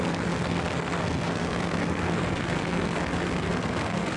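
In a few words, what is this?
RC plane motor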